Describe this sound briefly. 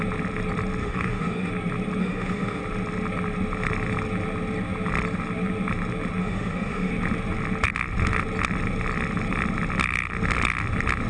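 Vehicle engine running while driving.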